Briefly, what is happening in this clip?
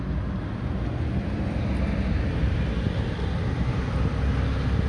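Road traffic.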